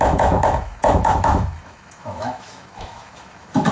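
Potato masher pressed repeatedly through chunky mashed avocado in a mixing bowl, knocking about four times a second in two short runs, with a short clatter of knocks near the end.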